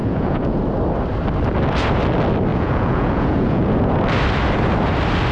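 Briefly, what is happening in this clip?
Wind rushing over the camera microphone during a descent under an open parachute canopy.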